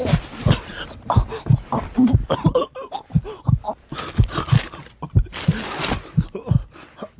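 Frantic rummaging by hand: repeated knocks and handling thumps as objects are pushed aside and a hand pats across a carpeted floor, broken by a few short bursts of rustling and huffing breath.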